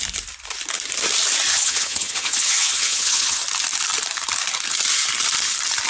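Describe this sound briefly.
Clear plastic bags of diamond painting drills crinkling as they are handled and gathered up, with many small crackles.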